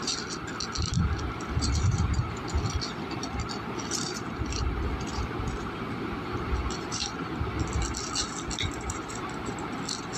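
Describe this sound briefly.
A cat eating dry kibble from a paper plate: faint, irregular crisp crunches and clicks as the pellets are picked up and chewed, with a few low bumps.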